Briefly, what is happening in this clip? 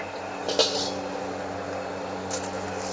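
A few sharp metal clanks and knocks of kitchen utensils against a wok and board.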